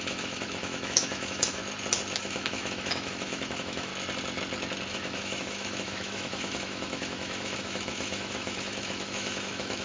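Small two-stroke string-trimmer engine running steadily after starting, with a spark plug test light in the plug lead. There are three sharp clicks between about one and two seconds in.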